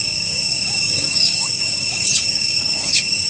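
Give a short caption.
Steady high insect drone under a handful of short, sharp squeaks from young long-tailed macaques.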